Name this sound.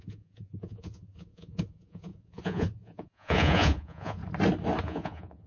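LEGO bricks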